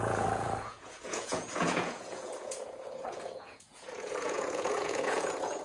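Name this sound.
elephant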